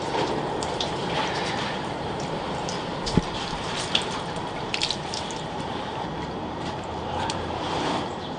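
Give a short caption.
Kitchen ambience: water running, with dishes and utensils clattering.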